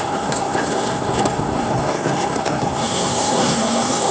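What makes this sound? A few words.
wood lathe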